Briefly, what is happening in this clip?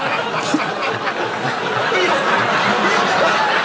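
A studio audience and panel laughing together, a sustained wash of many people's laughter and snickers.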